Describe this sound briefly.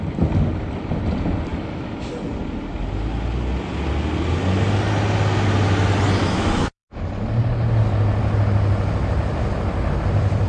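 Trucks on a wet road. A steady hiss of wet pavement and distant traffic gives way, after a sudden break, to a truck engine drawing closer, its hum and tyre hiss growing louder.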